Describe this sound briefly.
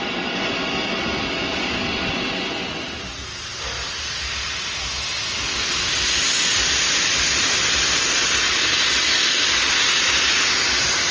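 Doubleheaded NSW steam locomotives 2705 and 3016 drawing a passenger train past, with a loud, steady hiss of steam venting at the front engine's cylinders.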